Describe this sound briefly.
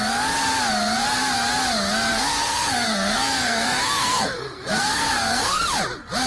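GEPRC Cinelog35 Performance 3.5-inch FPV drone's motors and propellers whining, heard from its onboard camera, the pitch wavering up and down with the throttle.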